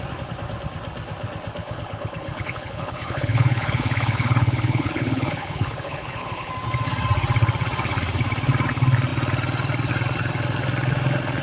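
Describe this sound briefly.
Engine and road noise of a moving vehicle: a steady low drone that swells louder a few times as it drives.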